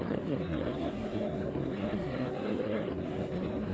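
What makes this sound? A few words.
wind noise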